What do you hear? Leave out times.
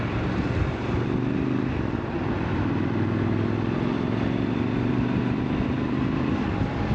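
Triumph Scrambler 1200 XC's 1200 cc parallel-twin engine running under way, its pitch rising several times as the bike accelerates through the gears and dropping between pulls.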